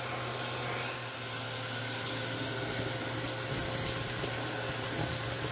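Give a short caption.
Bissell Helix vacuum running steadily with its crevice tool on carpet, a constant motor whine under many crunching clicks and rattles as nut shells, grit and small beads are sucked up the hose.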